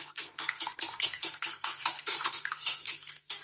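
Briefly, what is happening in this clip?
Three raw eggs being beaten by hand with a whisk in a glass bowl.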